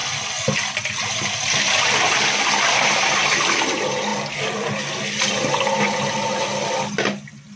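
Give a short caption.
Kitchen tap running onto spinach leaves being rinsed by hand, the water splashing into a plastic basin.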